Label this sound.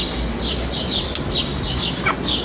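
bird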